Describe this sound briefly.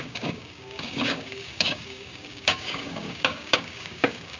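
A metal spatula scraping and knocking against a wok as fried rice is stir-fried, over a light sizzle.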